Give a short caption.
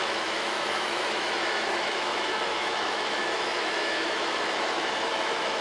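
LL-302 robot vacuum cleaner running as it drives across the floor: the steady, even noise of its suction fan and brushes, with a few faint steady tones in it.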